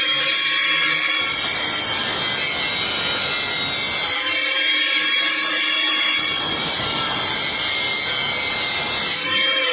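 Angle grinder with a thin cut-off disc cutting stainless steel pipe: a steady high whine over a harsh hiss. The disc bites into the pipe twice, with the motor running free between cuts. Near the end the whine starts to fall as the grinder winds down.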